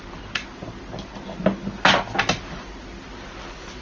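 A few light knocks and clicks from a small plastic travel iron and its cord being picked up and handled. The loudest knock comes about halfway through, followed by two quick smaller ones.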